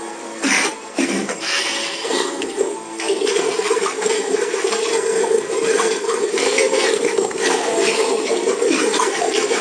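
Water from a washbasin tap running steadily into the sink while hands and face are washed, cutting off suddenly near the end. Two short knocks come a little over half a second in, before the water starts.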